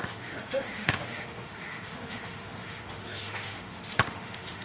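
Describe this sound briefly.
A basketball bouncing on a hard outdoor court: scattered sharp thuds at irregular intervals, several in quick succession at times, with players' voices calling in the background.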